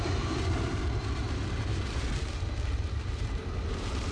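Jet airliner's engines rumbling deep and steady. A high engine whine fades out about a second in.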